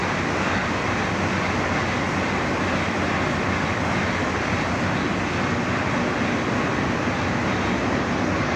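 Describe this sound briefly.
Loud, steady din of a ship's engine room: running machinery making a constant noise with a low hum beneath it.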